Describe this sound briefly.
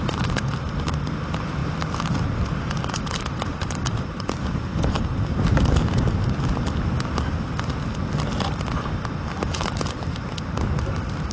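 Storm wind gusting against the microphone inside a waterproof camera housing, in low rumbling surges, with rain hitting the housing in a dense run of small clicks.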